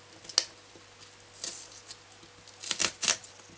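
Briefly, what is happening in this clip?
Kitchen knife dicing an onion on a cutting board: sharp knocks of the blade striking the board, coming in irregular runs of quick chops with short pauses between.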